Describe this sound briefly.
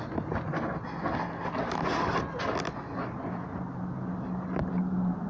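Scattered sharp clicks and knocks.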